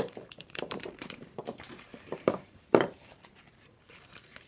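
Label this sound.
soap wrapper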